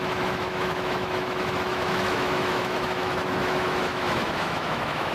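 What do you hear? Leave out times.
A 1987 Mercury 20 hp two-stroke tiller outboard running at speed, about 28 mph, with a steady engine note under heavy wind noise on the microphone.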